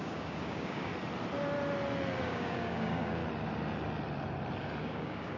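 Paramotor engine droning past on a flyby, coming in about one and a half seconds in with its pitch falling slightly as it passes, over a steady rushing noise.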